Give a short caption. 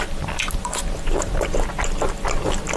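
Close-miked chewing of grilled onion and spicy bibim naengmyeon noodles: wet crunching and smacking, a dense run of small crisp clicks.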